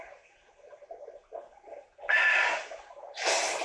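Udon noodles slurped from a bowl with chopsticks: two loud, noisy slurps about a second apart, the first the louder, after a few faint small sounds.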